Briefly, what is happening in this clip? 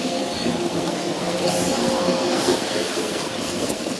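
Outdoor ambience with a faint, steady hum of distant engines, its pitch wavering slightly, and a few light clicks.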